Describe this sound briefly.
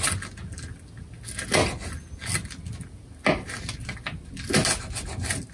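A kitchen knife chopping green onion on a plastic cutting board in irregular strokes.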